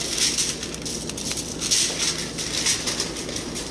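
Seasoning shaker bottle shaken in short, irregular bursts, dry rub granules pattering onto raw brisket and aluminium foil, with a light rustle of the foil under the hands.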